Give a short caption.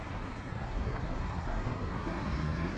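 Steady wind rushing over a bike-mounted action camera's microphone while riding, with rumbling road noise from the bicycle's tyres.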